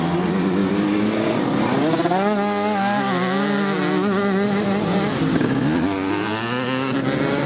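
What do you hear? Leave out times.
Several motocross dirt-bike engines revving hard on a race track. Their pitch climbs and drops again and again as the riders open and shut the throttle and shift gears, with more than one bike heard at once at times.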